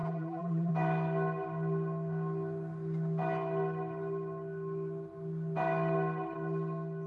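A bell tolling: three strokes about two and a half seconds apart, each ringing on into the next with a deep, steady hum beneath.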